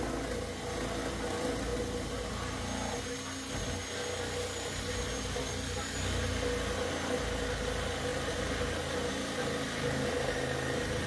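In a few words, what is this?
reciprocating saw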